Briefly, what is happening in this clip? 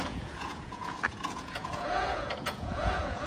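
Electric hoist of a homemade ladder crane running steadily as it winches an air-conditioning condenser up the ladder, with a wavering motor tone and scattered light clicks.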